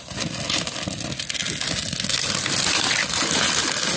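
Dry twigs rustling and clicking against each other as they are pushed together by hand over a small kindling fire. The clicks grow busier and louder from about two seconds in.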